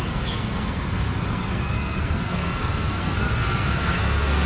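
A steady low rumble of road traffic, growing louder near the end.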